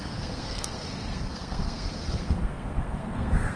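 Granulated sugar pouring from a bowl into a pot of water and carrots: a soft steady hiss that stops about two seconds in, over a low background rumble.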